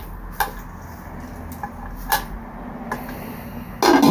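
Vintage Rival crock pot being handled: its plastic lid and stoneware crock knock and clink, a few light clicks and then a louder clatter near the end.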